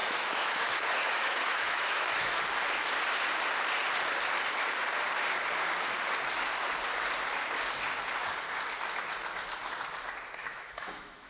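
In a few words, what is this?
audience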